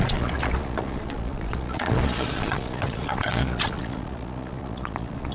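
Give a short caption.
Knife cutting and scraping a raw fish on a plastic cooler lid.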